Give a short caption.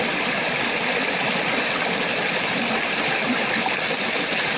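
Shallow, clear stream flowing over stones and pebbles: a steady rippling water sound.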